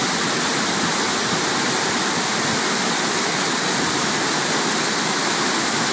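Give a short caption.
Large waterfall cascading over stepped rock ledges into a pool close by: a loud, steady, unbroken rush of falling water.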